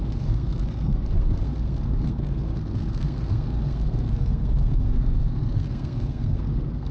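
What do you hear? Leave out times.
A car driving along a road: a steady low rumble of engine and tyre noise, with a few brief bumps.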